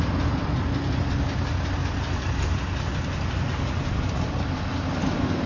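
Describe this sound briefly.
A 2008 Ford F-250 pickup's engine idling steadily.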